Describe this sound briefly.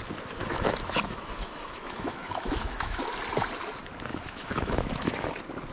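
Water splashing and sloshing as a hooked trout thrashes and is drawn into a landing net in a shallow stream, with irregular short splashes over the rush of the stream. Wind buffets the microphone.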